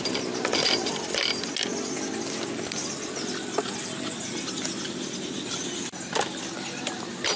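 Scattered sharp knocks and clicks, about seven in all, over a steady background hum.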